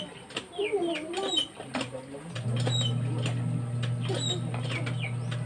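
Birds chirping and calling in short, repeated sweeping notes. A steady low hum comes in about two and a half seconds in.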